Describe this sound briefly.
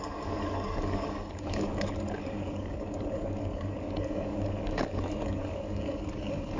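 Mountain bike descending a dirt forest track: steady rumble of tyres on dirt and rattling of the bike, with many scattered sharp knocks from bumps and a low rush of wind on the microphone.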